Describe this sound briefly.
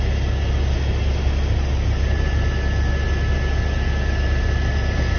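Helicopter cabin noise: the rotor and turbine engine's steady loud drone with a strong low hum, and a faint high whine that comes and goes.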